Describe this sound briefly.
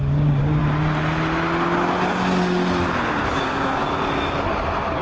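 Red Ferrari mid-engined V8 sports car accelerating hard past and away uphill, its engine note rising steadily.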